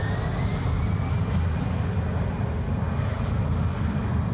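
Jet engines of an Aer Lingus Airbus A320-family airliner running on the runway: a loud, steady low rumble, with a faint high whine that rises slightly in pitch during the first second or so.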